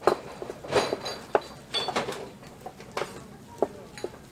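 Large kitchen knife chopping cooked pork on a plastic cutting board: a run of about eight sharp chops at an uneven pace, roughly two a second.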